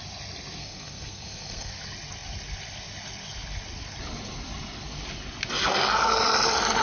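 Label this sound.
RC boat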